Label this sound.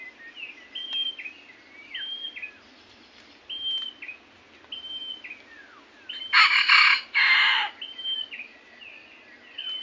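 rooster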